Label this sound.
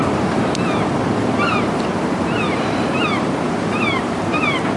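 bird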